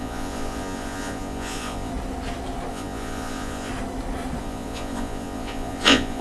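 Felt-tip marker scratching on a paper notepad in short strokes as a box is drawn, over a faint steady hum. A sharp knock comes near the end.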